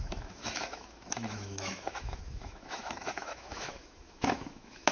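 Cardboard box flaps being pulled open by hand: rustling and scraping of cardboard, with a few sharp snaps. A short murmur of a voice comes about one and a half seconds in.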